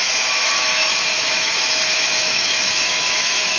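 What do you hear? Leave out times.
A few short scraping and handling sounds as the tile is marked.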